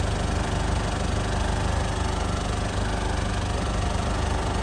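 Mazda Bongo Friendee's WL-T turbo-diesel four-cylinder engine idling steadily.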